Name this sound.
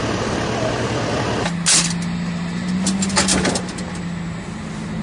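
aircraft engine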